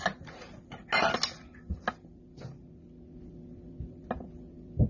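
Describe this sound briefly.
Silicone spatula scraping and knocking against a glass mixing bowl and a metal muffin tin while batter is scooped into the cups: scattered light clicks and knocks.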